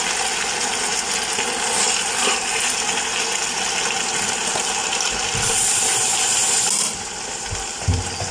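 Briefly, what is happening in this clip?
Beef and vegetable stir-fry sizzling in its just-added sauce in a honeycomb-textured stainless frying pan, stirred and scraped with a spatula, with scattered knocks against the pan.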